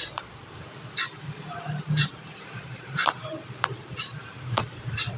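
Spatula stirring chopped onions in a kadhai of oil: faint, with a few sharp clicks as the spatula knocks against the pan.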